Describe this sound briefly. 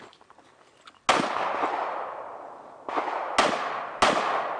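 A string of single gunshots from a shooter working through a practical-shooting stage, each shot sharp with a ringing echo.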